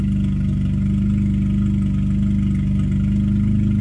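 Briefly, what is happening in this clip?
Swapped-in Nissan VQ35HR 3.5-litre V6 running at a steady speed, a constant low drone.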